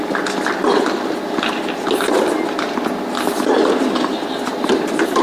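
Tennis rally: a tennis ball struck back and forth by racquets, four sharp hits about a second and a half apart.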